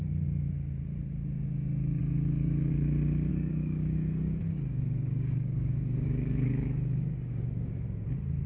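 Triumph Bonneville T100's 900 cc liquid-cooled parallel-twin running under way through a Zard X-pipe decat on its stock silencers, a steady exhaust note whose pitch drops about four and a half seconds in.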